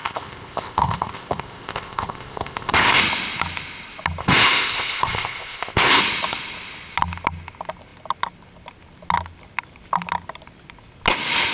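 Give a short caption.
Centrefire rifle shots on a firing line: about a dozen at irregular intervals, each with a short echoing tail, and quieter sharp clicks in between.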